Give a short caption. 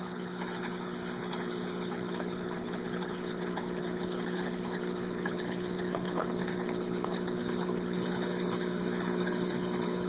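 Aquarium air pump humming steadily, an electric buzz with several steady tones.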